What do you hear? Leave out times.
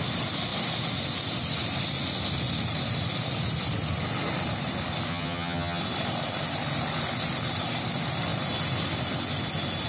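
OH-58D Kiowa Warrior helicopter running on the ground, its Rolls-Royce T703 turboshaft and rotor giving a loud, steady noise with a thin high turbine whine.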